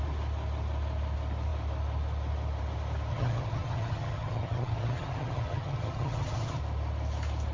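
Inboard engine of a wooden fishing boat running steadily under way, a constant low drone.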